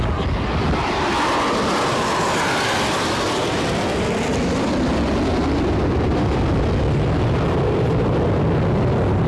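Jet roar from a formation of Blue Angels F/A-18 Super Hornets passing by. It comes up loud right at the start and holds steady.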